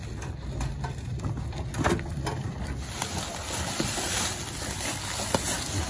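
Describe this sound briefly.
Wheelbarrow loaded with rocks being pushed, with scattered knocks and clunks.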